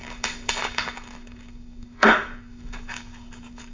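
Plastic food pouch crinkling and scraping as cauliflower rice is squeezed out of it into a ceramic bowl, with a few brief scratchy strokes early on and one sharp knock about two seconds in, the loudest sound.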